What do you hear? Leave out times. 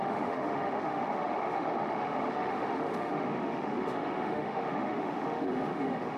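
Running noise of a JR East E233-series electric train heard from inside a motor car: the steady rumble of wheels on rail and traction motor hum.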